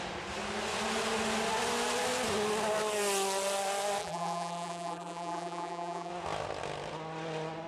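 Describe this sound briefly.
World Rally Cars at speed on a tarmac stage, their engines revving hard and dropping back through repeated gear changes as they pass.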